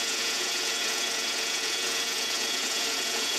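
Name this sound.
lathe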